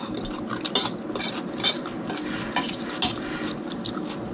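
Small metal fork scraping and clinking in an escargot dish, scooping up leftover garlic butter and cheese. A run of short scrapes comes roughly two a second, starting about a second in, with a last one near the end.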